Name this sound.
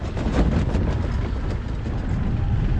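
wind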